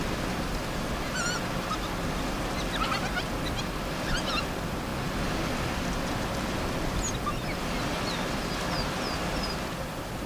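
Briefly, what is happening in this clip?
African wild dogs twittering.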